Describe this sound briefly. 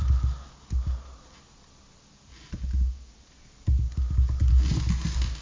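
Typing on a computer keyboard: quick runs of keystrokes that come through mostly as dull low thuds.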